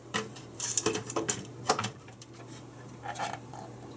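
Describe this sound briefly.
Payphone parts being handled in the open stainless-steel housing.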